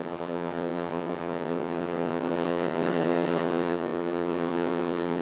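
The radial engines of a four-engine B-17 bomber running steadily at low power as it rolls out on the runway after landing: a steady, noisy drone.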